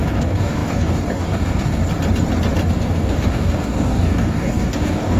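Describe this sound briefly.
Yanmar tracked rice combine harvester running, its diesel engine a steady low hum under the dense clatter of the working header and threshing machinery.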